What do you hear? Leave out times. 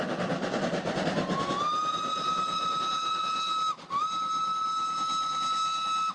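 Two 0-6-0 saddle tank steam locomotives working a train hard, their exhaust a steady, continuous sound.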